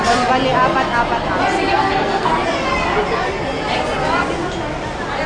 Speech > Conversation / Crowd
250802 120416 PH Rush hour in a Filipino restaurant
Rush hour in a busy Filipino restaurant. I mad this recording in Mang Inasal restaurant, in SM Batangas shopping mall, at lunch time. One can hear lots of customers ordering and paying, while the staff of the restaurant make its best to deliver the dishes on time and satisfy everyone ! Recorded in August 2025 with a Zoom H5studio (built-in XY microphones). Fade in/out applied in Audacity.
restaurant, crowd, busy, dishes, kids, noise, counter, women, people